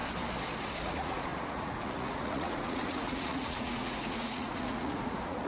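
Feral pigeons feeding in a flock, one giving a low coo about three and a half seconds in, over a steady background hiss.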